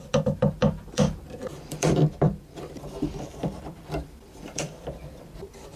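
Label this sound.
wood rubbing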